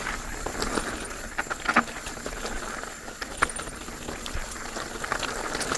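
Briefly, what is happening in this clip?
Steel hardtail mountain bike riding fast on dirt singletrack: tyres rolling and crunching over packed dirt, dry leaves and small rocks.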